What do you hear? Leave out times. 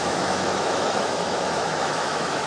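City street traffic: a steady rush of passing cars and engines that swells and fades a little as vehicles go by.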